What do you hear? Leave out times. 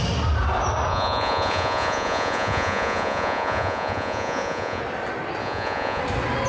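Volleyball rallies in a large gymnasium: the ball being bounced and struck, sneakers squeaking on the hardwood court, and players' and spectators' voices echoing in the hall.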